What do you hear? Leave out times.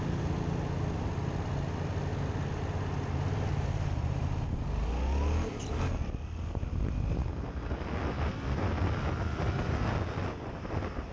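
Yamaha MT-07's parallel-twin engine idling steadily.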